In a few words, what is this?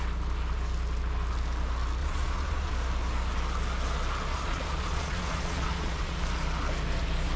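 diesel engine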